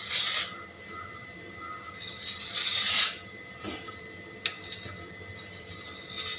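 A knife drawn through paper-thin, oiled parotta dough against the work surface, slicing it into thread-thin strips: two soft scraping strokes about two and a half seconds apart, and one sharp click a little before five seconds in.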